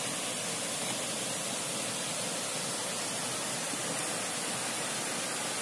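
A steady, even hiss with no distinct events.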